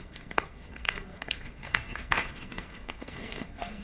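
Sheet of white paper crinkling in the hands as it is folded and handled, a string of short crackles with the loudest a little past halfway.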